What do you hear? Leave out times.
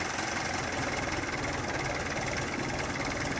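Belarus 820 tractor's four-cylinder diesel engine running steadily under load as it pulls a heavily loaded cassava trailer.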